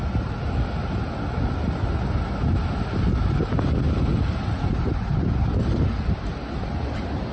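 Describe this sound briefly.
City street traffic: cars passing on a wet road, with wind rumbling on the microphone.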